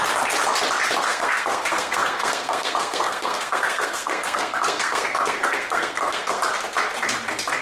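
Applause from a small group of people, starting abruptly and thinning out toward the end.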